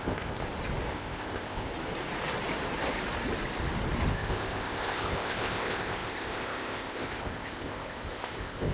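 Small sea waves washing against shoreline rocks, with wind buffeting the microphone. The wash swells about three and a half seconds in.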